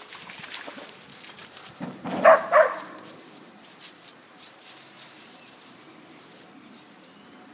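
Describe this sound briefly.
A shallow creek burbling steadily.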